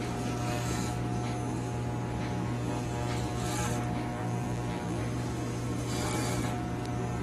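Corded electric hair clippers with a guard comb running with a steady low hum while cutting hair, with a brief rasping buzz three times as the blades pass through the hair.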